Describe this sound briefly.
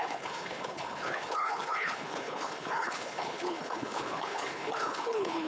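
A horse's hooves clopping on a paved street as it pulls a carriage, in an uneven run of sharp knocks, with people's voices talking over it.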